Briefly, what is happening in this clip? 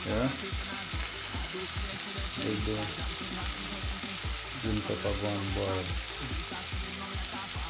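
Onion, garlic, scotch bonnet and freshly added green pepper sizzling in hot oil in a frying pan, with a few light clicks of a spoon stirring against the pan.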